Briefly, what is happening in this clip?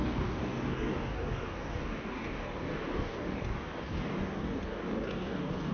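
Steady low rumble of road and wind noise from riding a Xiaomi Mi Pro 2 electric scooter, with car traffic passing alongside.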